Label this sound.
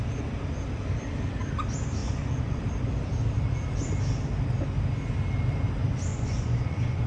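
bird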